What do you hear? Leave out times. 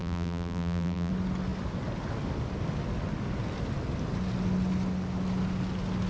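Steady rushing of water from a spa pool's bubbling jets and an artificial rock waterfall.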